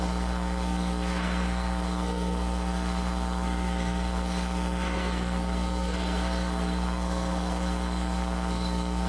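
Steady electrical mains hum with many overtones, running unbroken under the audio feed. A few faint, brief sounds rise above it about one and a half, five and a half and six and a half seconds in.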